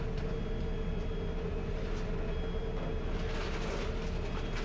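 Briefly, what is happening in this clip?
Steady low machinery hum of a fast-food restaurant interior.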